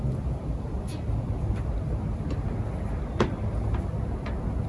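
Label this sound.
clicks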